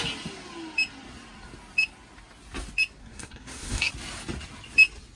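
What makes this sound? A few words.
air hiss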